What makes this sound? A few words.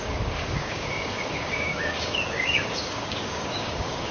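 model train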